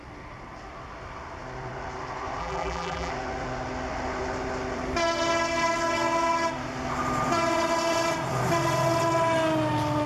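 Indian Railways diesel locomotive approaching with its engine running and the train rumbling on the rails, growing louder, then sounding its air horn three times, the last blast gliding down in pitch as it passes. The sound cuts off abruptly.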